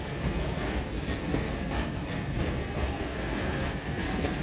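Heavy freight train of open wagons loaded with coal rolling past: a steady low rumble with the wheels clacking over rail joints about once a second.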